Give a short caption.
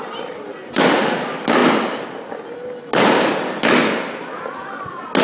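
Aerial fireworks bursting in quick succession.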